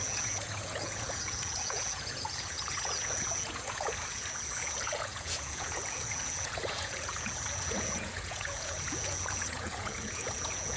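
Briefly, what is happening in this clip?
Steady trickling water at a fish pond, with scattered small ticks and splashes as feed pellets land and fish take them at the surface.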